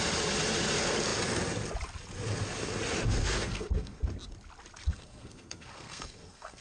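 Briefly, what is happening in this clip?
Shallow river water rushing and splashing around a canoe being hauled through it by hand.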